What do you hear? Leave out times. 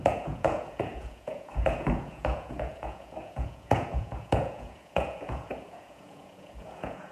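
Soccer ball juggled with bare feet.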